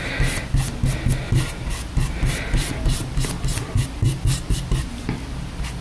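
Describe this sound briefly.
A wet paintbrush scrubbing paint across a small stretched canvas.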